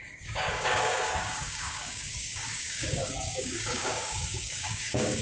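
Water spraying steadily from a hose, a hiss that sets in about half a second in. A single knock near the end.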